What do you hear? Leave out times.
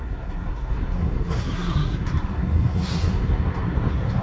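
A steady low rumble.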